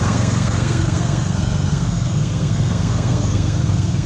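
A motor vehicle engine running steadily with a low rumble, under a constant hiss.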